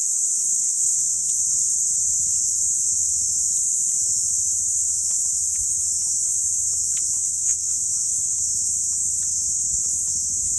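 Steady, unbroken chorus of cicadas shrilling high, with a constant low rumble beneath and a few faint scattered clicks.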